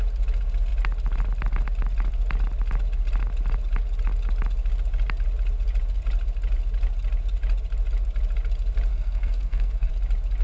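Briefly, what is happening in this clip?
Several cruiser motorcycles idling together, a steady deep engine sound.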